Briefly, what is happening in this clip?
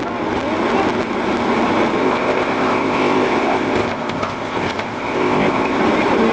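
Steady road and engine noise inside a moving car on a highway.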